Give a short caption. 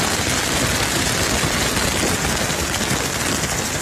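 Helicopter rotor and engine noise, a steady loud drone with a rapid chop, heard from the aircraft carrying the camera.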